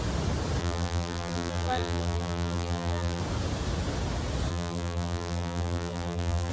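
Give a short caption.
Huka Falls: the Waikato River's white water pouring through a narrow rock channel, a loud, steady rush of water with a deep low end and no let-up.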